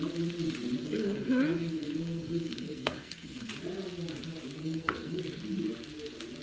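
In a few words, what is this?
frying food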